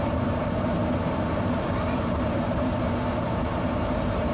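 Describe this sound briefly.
Camp Chef SmokePro pellet smoker's combustion fan running, a steady hum with a few held tones.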